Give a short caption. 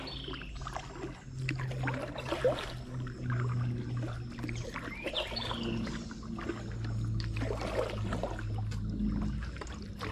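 Kayak paddle strokes.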